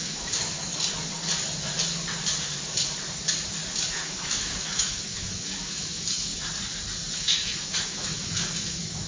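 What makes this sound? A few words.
spray paint can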